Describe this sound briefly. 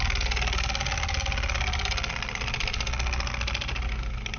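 A Takara Dragoon MSUV Beyblade spinning on a stadium floor: a faint fast rattling whir.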